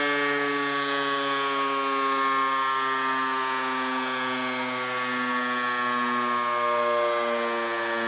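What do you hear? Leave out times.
1969 electric rotary siren (5.5 kW) sounding on a fire-station roof and winding down, a loud multi-toned wail whose pitch falls slowly and steadily as the rotor slows.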